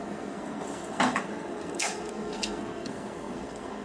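Steady hum of the 2007 Alma Harmony laser console running in ready mode. A few sharp clicks and knocks come over it, the loudest about a second in and two seconds in.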